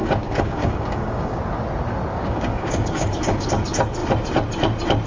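Loose rear bumper wing on a Land Cruiser being shaken by hand, rattling and knocking in quick irregular clicks that come thicker and louder in the second half. The rattle comes from the wing not being tied into the frame.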